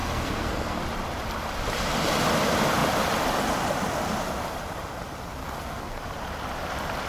Zhongzheng Rd., Tamsui Dist. - Waves and Traffic Sound
Wind, Waves, Traffic Sound
Sony PCM D50